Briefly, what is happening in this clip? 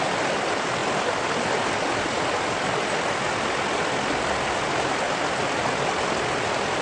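Shallow stream rushing over rocks: a steady, even rush of moving water.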